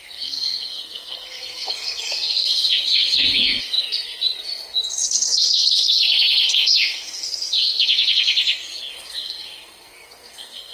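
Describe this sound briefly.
Birdsong.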